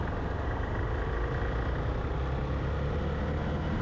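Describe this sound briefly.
Motorcycle riding along a busy road.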